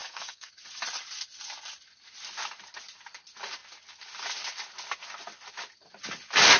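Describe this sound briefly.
Irregular rustling and crackling.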